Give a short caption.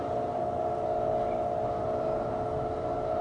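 Motorized ceiling projection screen lowering.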